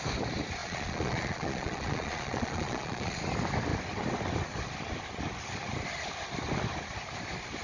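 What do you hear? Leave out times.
Wind buffeting the microphone, an uneven gusty rumble, over a steady hiss that may include surf from the nearby shore.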